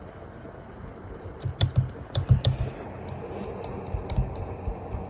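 Laptop keys being pressed: a quick cluster of key clicks about two seconds in, then a few scattered presses later, all fairly faint.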